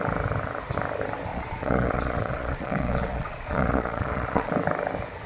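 Kitten purring close to the microphone, a rough, finely pulsing purr that swells and eases in a regular cycle about every two seconds with its breathing.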